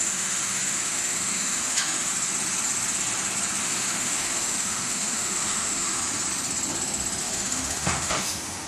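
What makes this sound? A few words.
train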